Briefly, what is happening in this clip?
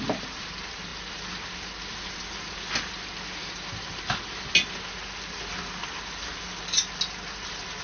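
A fork stirring and tossing noodles and vegetables in a frying pan, with scattered sharp metal clinks and scrapes against the pan over a faint steady sizzle of frying.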